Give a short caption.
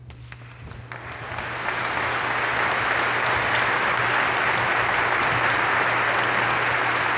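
Large congregation applauding.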